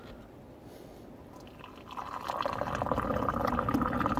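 Tea poured in a long stream from a raised metal teapot into a glass, starting about two seconds in: a steady splashing pour that grows louder as it goes.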